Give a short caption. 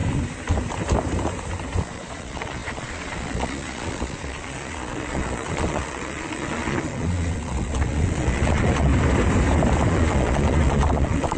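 Wind rushing over the microphone and tyres rolling over a dirt trail during a fast mountain-bike descent, with scattered knocks and rattles from bumps.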